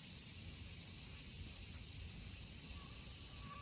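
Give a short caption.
Steady, high-pitched shrilling of an insect chorus.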